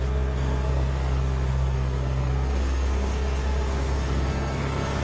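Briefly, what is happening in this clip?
Ursus C-360 tractor's four-cylinder diesel engine running under load while pulling a cultivator, heard from inside the cab.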